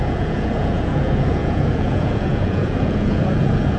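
Steady background din of an exhibition hall: a continuous low drone with no distinct events.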